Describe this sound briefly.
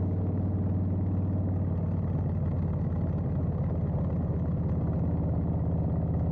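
Stage 2 Harley-Davidson Street Bob V-twin running at low revs through Bassani sweeper exhaust pipes, a steady deep exhaust note.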